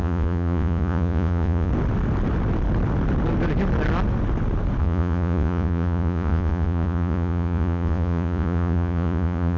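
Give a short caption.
Can-Am Spyder F3 cruising at highway speed: a loud, steady rumble of engine and wind noise.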